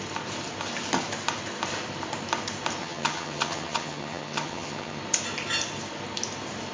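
A gloved hand mixing a thick yogurt and spice marinade in a stainless steel bowl: soft squishing with scattered light clicks.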